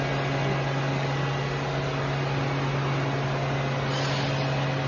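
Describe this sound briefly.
Akebono Minc-26 CNC gang tool lathe running under power, a steady low machine hum.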